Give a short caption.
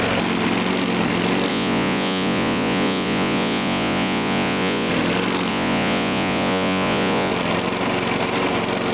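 Small single-cylinder lawn mower engine running steadily on gasoline vapor drawn into its carburetor's air intake.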